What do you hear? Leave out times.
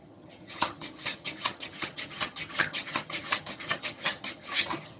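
A deck of tarot cards being shuffled by hand, a fast run of crisp card slaps and rustles.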